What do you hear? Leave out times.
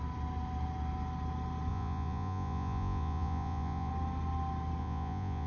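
Semi-trailer dump truck's engine held at raised revs with a steady high hydraulic-pump whine while the tipper bed is hoisted and dumps sand.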